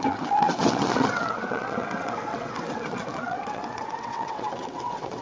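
Electric drive motors of a 100 kg radio-controlled four-wheel-drive robot, a pair of 550 W wheelchair motors, whining and rising and falling in pitch as the robot changes speed. About half a second in there is a burst of crunching as it comes down off a dirt pile onto gravel.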